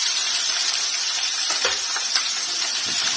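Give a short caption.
Sliced onions sizzling in hot oil in a metal kadai.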